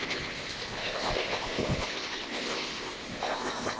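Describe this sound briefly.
Small sea waves washing against the shore.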